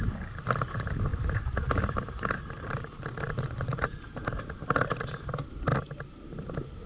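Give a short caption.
Toyota Tacoma pickup rolling slowly over a dirt and gravel road.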